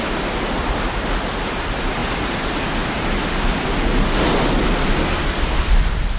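Waves breaking and washing up a sandy beach: a steady hiss that swells about four seconds in as a wave comes in, with a low wind rumble on the microphone.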